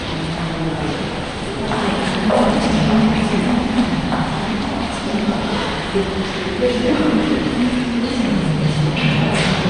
Sagatenryūji Susukinobabachō, Ukyo Ward, Kyoto, Japan - 202007051434 Fukuda Art Museum, 2F Gallery
Title: 202007051434 Fukuda Art Museum, 2F Gallery
Date: 202007051434
Recorder: Zoom F1
Microphone: Luhd PM-01Binaural
Technique: Binaural Stereo
Location: Saga-Arashiyama, Kyoto, Japan
GPS: 35.013843, 135.676228
Content: binaural, stereo, japan, arashiyama, kansai, kyoto, people, museum, fukuda, art, gallery, 2020, summer, second floor
京都府, 日本 (Japan), 5 July 2020